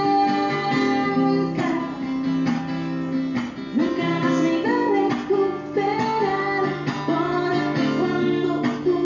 Diagonal, Barcelona, Espagne - chanteuse de rue
une chanteuse de rue à la station métro Diagonale
a street singer at Diagonale metro station
Barcelona, Spain, 14 March 2019, ~19:00